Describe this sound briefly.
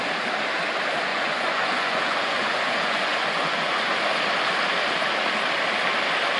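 Small creek running steadily, an even rush of water with no other events.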